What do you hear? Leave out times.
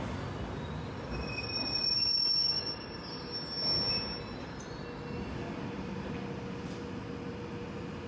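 London Underground 1973 Stock Piccadilly line train pulling into the platform: rumbling and clicking over the rails with a falling whine as it brakes to a stop.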